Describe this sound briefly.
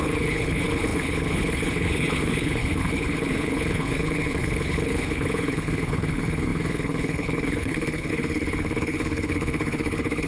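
Kawasaki KX125 two-stroke motocross bike engine running steadily on a dirt trail, heard up close from the riding bike.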